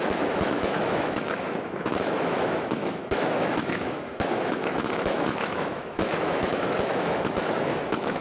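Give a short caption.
Consumer firework cake firing.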